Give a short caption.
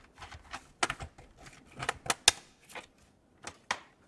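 Irregular plastic clicks and knocks from a Lenovo IdeaPad 100 laptop being handled.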